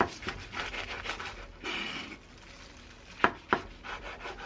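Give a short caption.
Hands in thin plastic gloves rolling a seaweed-wrapped kimbap in a bamboo mat: a steady rustling and crinkling of plastic and bamboo slats.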